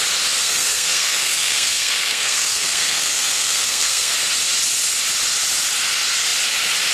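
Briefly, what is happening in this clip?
Narrow-gauge K-36 steam locomotive No. 484 venting steam in a loud, steady hiss, the engine sitting under pressure as it is readied for a run.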